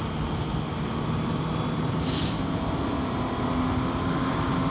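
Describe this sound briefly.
Inline-four sport motorcycle engine running at road speed under heavy wind rush.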